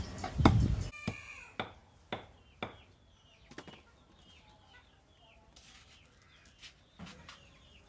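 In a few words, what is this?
mortar and pestle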